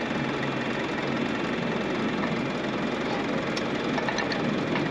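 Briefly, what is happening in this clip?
Tractor diesel engine idling steadily close by, with a few sharp metallic clicks from the front three-point linkage and its pins being handled.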